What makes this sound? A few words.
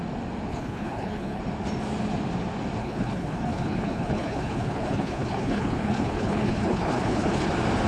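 diesel locomotive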